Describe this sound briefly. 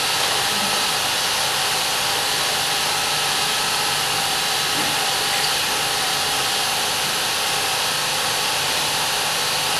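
An 8mm cine projector's motor and fan running with a steady whir and a constant hum.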